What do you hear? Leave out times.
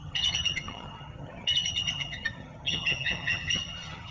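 Bald eagle calling at the nest: repeated bursts of high, rapid chattering notes as its mate arrives to take over incubating the eggs. A steady low rumble of wind runs underneath.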